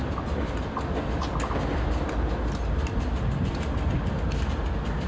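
Union Pacific diesel locomotives approaching slowly, a steady low engine rumble with scattered sharp clicks from the train on the rails.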